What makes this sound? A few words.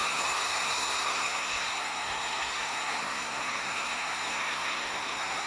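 heat gun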